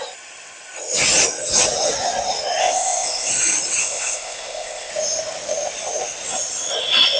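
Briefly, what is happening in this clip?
Compressed air blowing through the PowerSmart 144 cc mower engine with its intake valve open, clearing moisture out.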